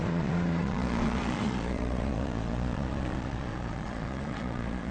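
An engine running steadily, a low hum that holds one pitch and is a little louder in the first two seconds.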